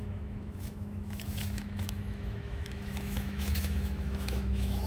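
Rustling and scattered clicks of a handheld phone being moved, with clothing brushing near the microphone, over a steady low hum.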